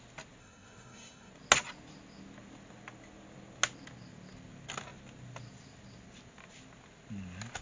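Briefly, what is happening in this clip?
Plastic clips of a laptop's bottom cover panel clicking and snapping as it is pressed back into place, in scattered sharp clicks.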